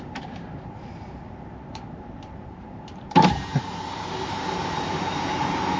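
A sudden clunk about three and a half seconds in, then a steady motor whine over a hiss that grows louder: a truck cab's electric window winding down.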